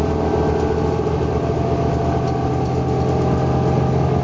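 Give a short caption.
A New Flyer XD40 transit bus heard from inside the cabin at highway speed: its Cummins ISL9 inline-six diesel and Allison WB-400R automatic transmission running steadily under road and tyre noise.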